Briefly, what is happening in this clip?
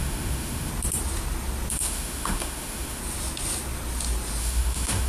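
A few scattered, sharp computer keyboard and mouse clicks over a low steady hum.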